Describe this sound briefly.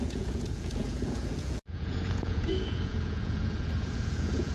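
Car cabin noise while driving slowly: a steady low engine and road rumble with tyre hiss, heard from inside the car.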